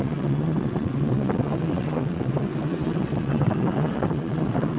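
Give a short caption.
Steady wind rush over the microphone of a motorcycle riding on a wet road in the rain, with many scattered light ticks through it.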